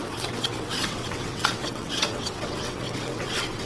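Plastic cup-holder phone mount being twisted and adjusted by hand: faint scattered clicks and rubbing of the plastic base.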